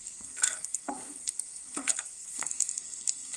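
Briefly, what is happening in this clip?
Dried shrimp sizzling steadily in hot coconut oil while a metal spatula scoops them out of the frying pan. A handful of clinks and scrapes of the spatula against the pan and a steel plate sound over the sizzle.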